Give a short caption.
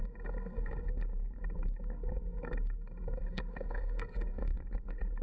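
Off-road motorcycle engine running at low trail speed, with frequent knocks and rattles from the bike bouncing over loose rock.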